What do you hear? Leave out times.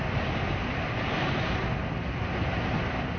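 Steady cab noise of a heavy truck in heavy rain: the diesel engine runs low under an even wash of rain and road-water noise.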